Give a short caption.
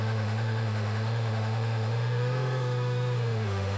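Two-stroke chainsaw in a chainsaw mill cutting lengthwise through an oak stump at full throttle.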